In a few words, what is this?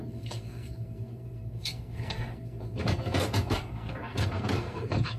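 hand tools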